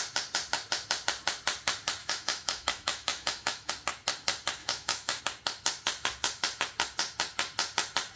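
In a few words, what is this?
tapping on glass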